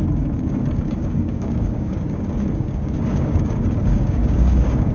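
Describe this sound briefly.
Toyota Allion driving, heard from inside the cabin: a steady low rumble of engine and road noise with a hum that drifts slightly in pitch.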